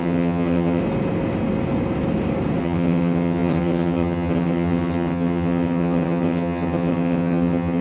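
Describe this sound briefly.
Cabin noise of an Airbus A319-111 climbing after take-off, heard from a seat over the wing: a steady rush of air with the drone of its CFM56 turbofan at climb power, carrying a few steady hum tones.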